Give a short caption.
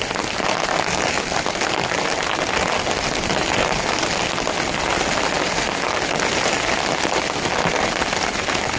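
Heavy rain falling steadily, a dense patter of drops with small swells in strength.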